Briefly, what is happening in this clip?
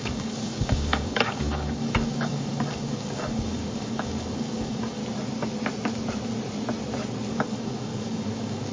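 Diced carrots, corn and green beans sizzling in a frying pan while a wooden spatula stirs and scrapes them.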